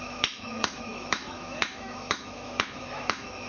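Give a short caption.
Hand hammer forging a red-hot bar of bearing steel on an anvil.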